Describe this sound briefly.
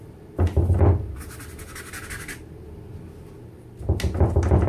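A paintbrush stroking and scrubbing across watercolour paper in a series of short, faint scratchy passes.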